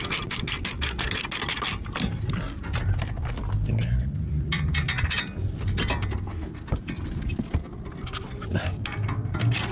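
Hand socket ratchet clicking quickly, several clicks a second, as the brake caliper bolts are wound in. The clicking thins to a few scattered clicks and metal rubbing in the middle and speeds up again near the end.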